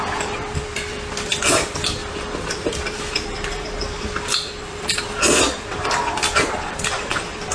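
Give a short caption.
Close-miked eating of braised fish in sauce: chewing and slurping mouth sounds, with frequent sharp clicks of wooden chopsticks against a ceramic bowl. A faint steady hum runs underneath.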